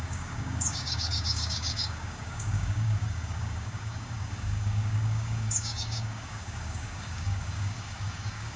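Low rumble of a pickup truck's engine as it pulls away, swelling twice. A songbird twice gives a short falling note followed by a rapid high trill.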